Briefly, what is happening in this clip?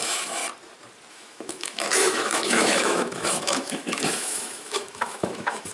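Cardboard packaging being handled as a pressure washer's shipping box is opened, with irregular bursts of scraping, rustling and small knocks as flaps, inner boxes and papers are moved.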